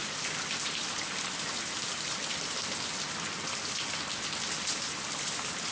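Steady rain falling, with single drops ticking here and there.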